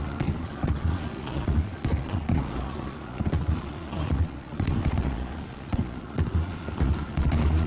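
Fireworks shells bursting in quick succession: sharp bangs roughly twice a second, each followed by a low rumble, with a denser run of bangs near the end.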